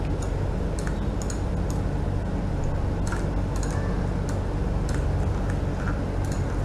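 Light, irregular clicks of a computer mouse and keyboard, a few a second, over a steady low hum.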